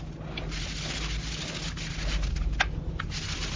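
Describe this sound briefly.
A hand-held pad rubbing liquid finish onto a turned cherry and epoxy resin bowl, a soft scrubbing hiss that swells and fades with the wiping strokes.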